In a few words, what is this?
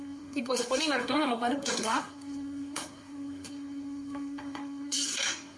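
ladle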